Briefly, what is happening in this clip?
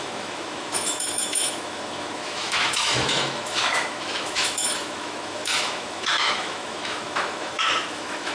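A beagle's claws clicking and scrabbling on a wooden dining table as it climbs up and walks about, with small things on the tabletop clattering. The clicks come in irregular bunches, a few of them sharp and loud.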